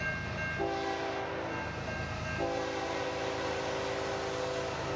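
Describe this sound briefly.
Diesel freight locomotives sounding their air horns at level crossings: several long chord blasts over the steady rumble of the engines and rolling train.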